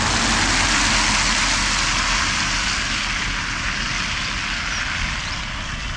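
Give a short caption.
A car driving past on a wet road, its tyres hissing on the wet tarmac.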